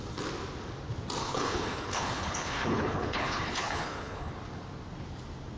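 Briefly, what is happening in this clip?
Knocks and thumps echoing around a squash court.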